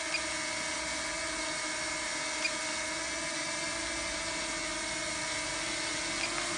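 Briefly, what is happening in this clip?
Small white quadcopter drone hovering low, its propellers making a steady whine of several held tones.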